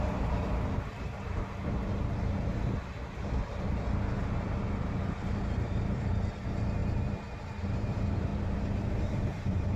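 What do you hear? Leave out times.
Road noise of a vehicle driving at highway speed, with wind buffeting the microphone in uneven gusts.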